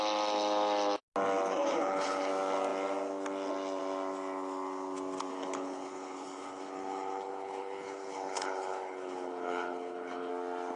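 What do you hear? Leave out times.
Zenoah G-38 two-stroke gasoline engine of a radio-controlled Fly Baby model plane running in flight with a steady drone.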